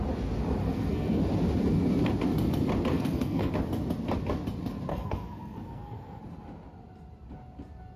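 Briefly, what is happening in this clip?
Hiroden articulated streetcar approaching and passing on ballasted track.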